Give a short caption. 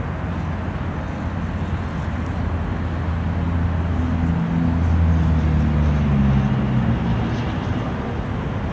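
A low engine drone of a passing motor.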